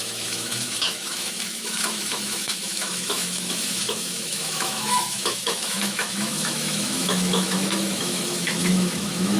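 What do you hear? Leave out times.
Chopped onions and garlic sizzling steadily in hot oil in a steel pan. A metal ladle scrapes and clicks against the pan as they are stirred.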